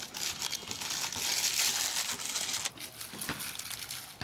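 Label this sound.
snack bag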